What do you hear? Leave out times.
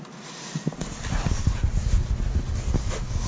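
Plastic gears of a 3D-printed PLA three-axis tourbillon clicking irregularly as the mechanism is turned by hand.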